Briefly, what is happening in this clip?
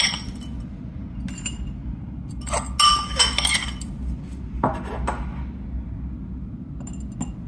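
Chunky potting mix with bark and pumice being dropped and pressed into a small ceramic pot: scattered clinks and gritty rattles in several short bursts.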